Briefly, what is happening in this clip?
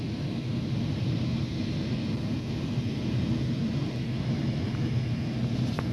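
Jet airliner cabin noise on the descent: a steady low roar of engines and rushing air, heard through the cabin window.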